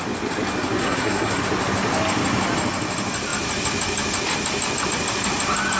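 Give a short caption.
A 1928 Peter Witt streetcar running.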